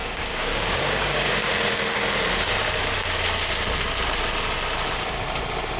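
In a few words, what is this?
van engine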